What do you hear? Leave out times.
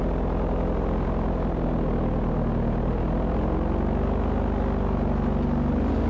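A boat engine running loud and steady, its pitch easing down and back up several times with the throttle.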